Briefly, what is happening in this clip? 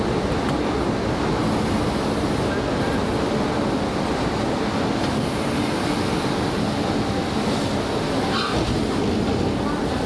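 Inside a former Tokyo Marunouchi Line subway car under way: a steady rumble of wheels on rail with a low hum from the running gear, heard from within the carriage.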